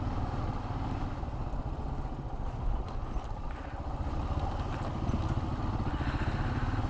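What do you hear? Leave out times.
Motorcycle running at speed while being ridden, a steady engine-and-road noise.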